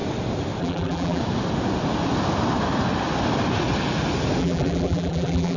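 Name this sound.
ocean waves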